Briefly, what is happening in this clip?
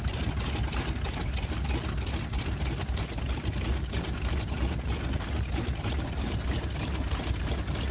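Wright R-2600 fourteen-cylinder radial engines of a North American PBJ-1J (B-25J) Mitchell idling steadily with propellers turning, a deep, even running sound.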